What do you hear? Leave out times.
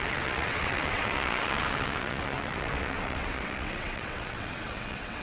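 Outdoor urban background of road traffic with wind on the microphone, overlaid by a run of sharp clicks and knocks through the first two-thirds.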